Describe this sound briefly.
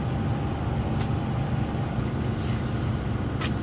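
Steady low drone of a running machine, with scattered sharp clicks and scrapes of a metal rake dragging through a pile of wood chips and bark.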